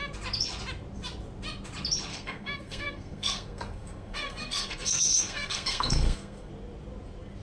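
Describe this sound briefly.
Zebra finches calling with short, repeated nasal beeps in clusters, mixed with wing flutters and light clicks as the birds move about the cage.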